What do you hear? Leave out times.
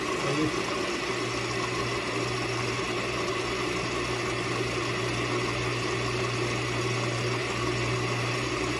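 Countertop blender running steadily at speed, emulsifying garlic and milk while cooking oil is drizzled in slowly through a funnel in the lid.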